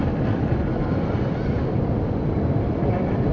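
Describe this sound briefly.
1/10-scale RC rock crawler's 35-turn brushed electric motor and gear drivetrain running as it crawls over rocks, the whine rising and falling with the throttle.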